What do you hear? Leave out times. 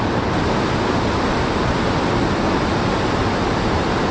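Glacial meltwater torrent rushing through a rocky bed: a steady, loud, unbroken noise of white water.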